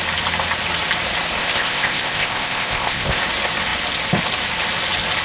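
Green and wax beans stir-frying in hot canola oil in a wok on full heat: a steady sizzle with small crackles. A single soft knock about four and a half seconds in.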